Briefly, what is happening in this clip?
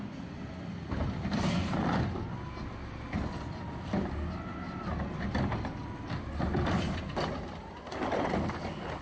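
McNeilus front-loader garbage truck with a Curotto-Can arm collecting carts. The engine revs up and down several times as it drives the hydraulic arm and moves between houses, with repeated sharp air-brake hisses and clanks.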